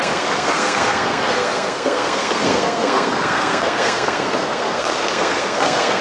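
Ice hockey rink din during play: a steady rushing noise of skates on ice and spectators, with faint shouts and a few sharp stick-and-puck clacks about four, five and six seconds in.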